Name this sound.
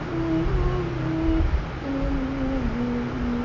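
humming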